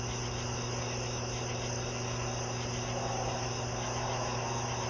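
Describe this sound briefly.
Crickets chirping in a steady, continuous chorus, over a steady low hum.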